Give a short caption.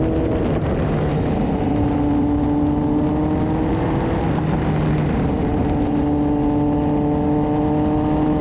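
BMW S1000RR sportbike's inline-four engine running at road speed, its pitch holding steady for long stretches.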